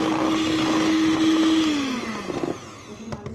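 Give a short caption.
Electric hand mixer beating flour into cake batter in a bowl, its motor running at a steady whine.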